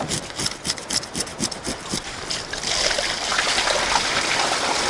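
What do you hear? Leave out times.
Rapid scratchy clicks of knife and hand work on a sea bass lying on a plastic cutting sheet.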